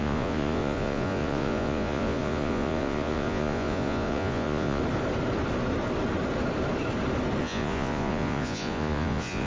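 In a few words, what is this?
truck engine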